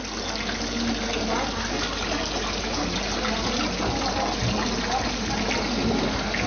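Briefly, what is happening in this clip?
Water running and splashing steadily in live-seafood display tanks, with faint voices behind it.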